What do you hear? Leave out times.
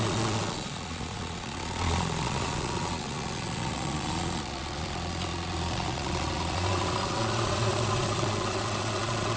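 Diesel engine of a JCB backhoe loader running steadily while it works its front loader bucket through sand. The engine note drops briefly a few times.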